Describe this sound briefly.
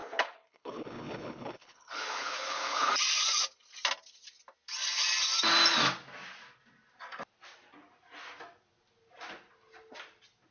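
Cordless circular saw cutting through a plywood sheet in long, steady passes.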